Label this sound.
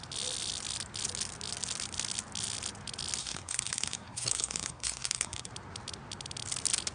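cicada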